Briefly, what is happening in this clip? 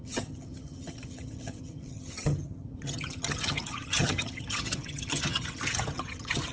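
A hand swishes and squeezes sliced bitter melon in a plastic tub of water, making irregular splashes and drips, with a few sharper, louder splashes. A steady low hum runs underneath.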